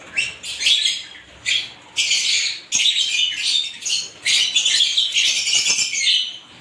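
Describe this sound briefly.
Several lovebirds chattering, a dense high-pitched chirping and squawking in long runs broken by brief pauses.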